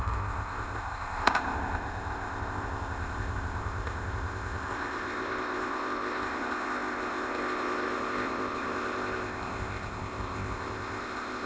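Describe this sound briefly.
Go-kart engine heard from a camera mounted on the kart, running continuously with its pitch rising and falling as the driver accelerates and lifts through the corners, over a steady low rumble from wind and vibration.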